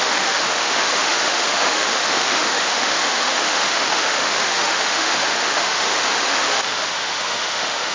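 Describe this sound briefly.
Steady rush of falling water from a waterfall.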